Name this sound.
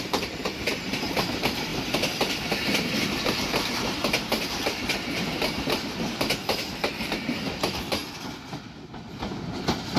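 train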